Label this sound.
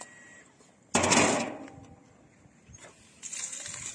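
water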